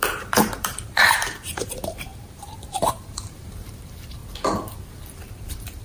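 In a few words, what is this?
slime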